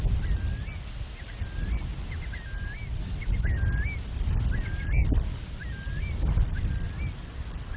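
A bird calling over and over, short rising-and-falling calls about one or two a second, over a loud, unsteady low rumble.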